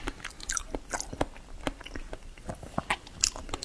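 Close-miked chewing of a mouthful of raw salmon sushi: a quick, irregular series of short mouth clicks and smacks, several a second.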